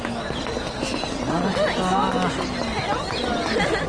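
Footsteps of several people walking on pavement, irregular sharp shoe clicks, with indistinct background chatter of voices.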